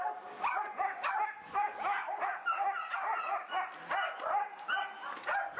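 Several dogs yipping and barking in short, high, overlapping calls, several a second, without a break.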